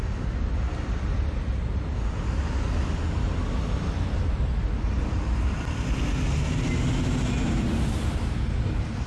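Steady city traffic rumble, growing louder for a few seconds past the middle as a vehicle goes by.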